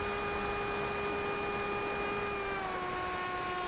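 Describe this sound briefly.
Model plane's motor and propeller whining in flight, heard from the onboard camera.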